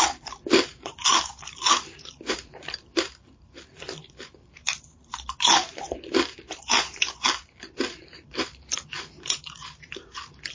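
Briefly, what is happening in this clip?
Biting into and chewing crunchy snack sticks: four bouts of loud crisp crunching, each starting with a bite and trailing off into quieter, sparser chewing crunches.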